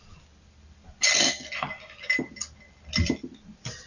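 Colored pencils clinking and knocking together as one pencil is put down and another picked up: a sharp clink a little over a second in, then several lighter knocks.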